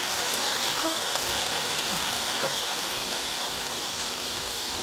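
Braised potatoes and shishito peppers sizzling in their reducing soy-and-gochujang sauce in a frying pan: a steady hiss that cuts off suddenly near the end.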